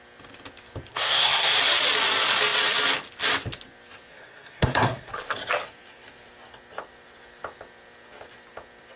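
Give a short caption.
Cordless drill drilling into small pieces of eastern red cedar in four runs.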